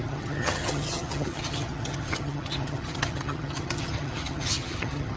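Paper money being handled, with faint rustling and a few scattered light clicks.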